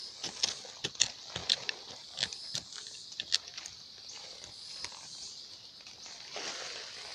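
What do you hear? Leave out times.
Dry leaves, twigs and soil being cleared by hand around a wild yam vine, heard as scattered rustles, scrapes and small snaps.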